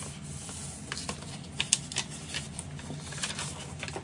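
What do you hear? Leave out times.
A sheet of origami paper being handled and folded: scattered crinkles and creasing clicks over a steady low hum.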